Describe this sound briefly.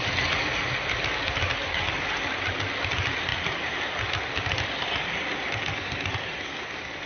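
Märklin H0 model electric locomotive (E 424, no sound module) running with its train of coaches on the model railway track: a steady mechanical running noise of motor and wheels on the rails.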